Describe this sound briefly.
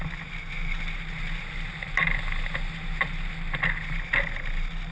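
Airflow rushing over a hang glider in flight, heard as steady wind noise on a camera mounted to the glider.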